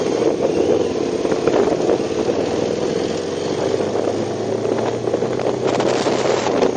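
KTM 990 Super Duke's 999 cc V-twin engine running steadily under throttle on a race track, with wind noise on the microphone.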